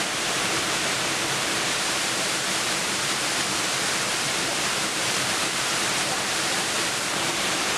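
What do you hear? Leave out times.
Waterfall rushing: a loud, steady hiss of falling water.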